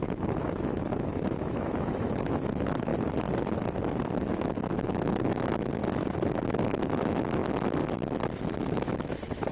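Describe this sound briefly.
Road noise of a moving vehicle mixed with wind buffeting the microphone, loud and rough, through an open window.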